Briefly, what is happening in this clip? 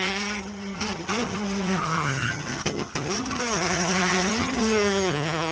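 Rally cars driven hard on a tarmac stage, several in turn: engines revving high, pitch climbing through the gears and dropping on lifts and downshifts, with some tyre squeal and skidding in the corners.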